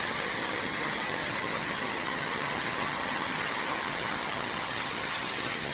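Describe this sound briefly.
Live-steam scale model locomotive hissing steam steadily, with no chuffing beat.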